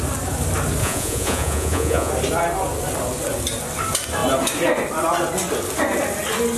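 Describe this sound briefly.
Dosa batter and oil sizzling steadily on a hot flat griddle (tawa), with frequent short scrapes and clicks throughout.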